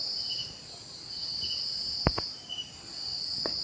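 Insects chirping steadily in the background: a high buzz that swells and fades about once a second. Two soft clicks come a little past halfway and near the end.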